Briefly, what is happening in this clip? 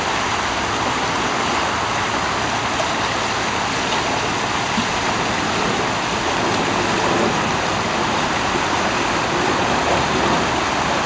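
Shallow river water rushing and splashing over rocks and gravel in a riffle: a steady, even rushing.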